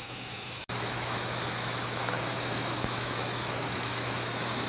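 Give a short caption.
Chorus of autumn crickets singing at night.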